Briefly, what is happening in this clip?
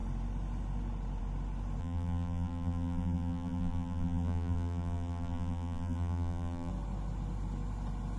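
Backhoe loader's diesel engine running steadily while its rear bucket digs, with a higher tone that swells at times under load and a few sharp knocks.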